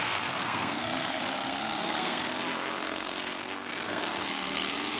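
Several racing lawn tractor engines running hard in a pack, their pitches overlapping and rising and falling as the drivers accelerate and lift through the turns.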